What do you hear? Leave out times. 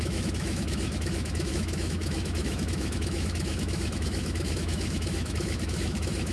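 Spartan Executive's Pratt & Whitney R-985 Wasp Junior nine-cylinder radial engine idling steadily, with no change in speed.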